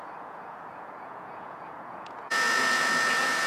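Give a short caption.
Steady outdoor background noise with a couple of faint chirps.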